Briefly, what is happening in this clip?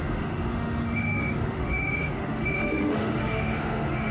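2018 Case IH Maxxum 115MC tractor's 115 hp FPT diesel engine running as it drives.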